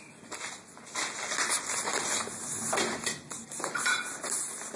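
Footsteps crunching over broken plaster and rubble, irregular crunches with sharp clicks of debris, starting about a second in.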